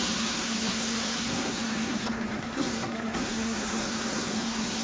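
2013 Vauxhall Zafira's electric window motor running, winding the glass, a steady hum inside the cabin.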